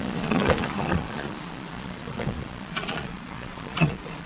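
Scattered knocks, scrapes and gravel crunching from a motorcycle lying on its side as the rider strains to lift it; the bike does not come up.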